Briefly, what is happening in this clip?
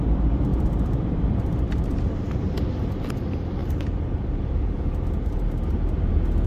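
Road noise heard from inside a moving car on a highway: a steady low rumble of engine and tyres. The engine hum grows louder.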